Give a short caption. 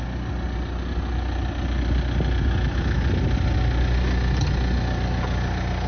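Rosmech Azura Concept compact street sweeper's engine idling steadily.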